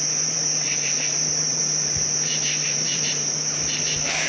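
A chorus of crickets chirring in one steady high-pitched drone, with a low steady hum underneath. About four seconds in there is a single louder sudden noise.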